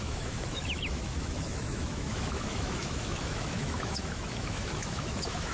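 Water splashing and sloshing steadily as lions move through shallow floodwater, with a few brief high chirps.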